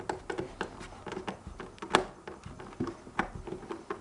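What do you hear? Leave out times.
Screwdriver driving self-tapping screws into a plastic hoverboard shell, with hands handling the shell.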